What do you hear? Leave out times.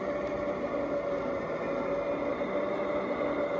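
Radio-controlled model road-train truck driving toward the microphone. Its drive gives a steady hum that rises slightly in pitch and grows louder as the truck comes closer.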